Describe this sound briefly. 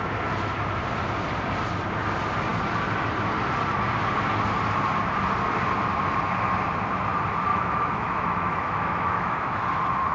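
Steady roadside traffic noise, a continuous rumble and hiss with a faint drifting whine and a low engine hum under it.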